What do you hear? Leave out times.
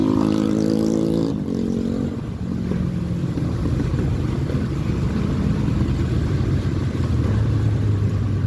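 MRT Vintage 400 motorcycle engine heard from on board while riding.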